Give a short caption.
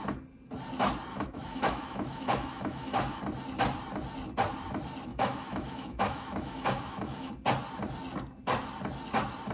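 Epson EcoTank ET-3850 inkjet printer printing a color copy.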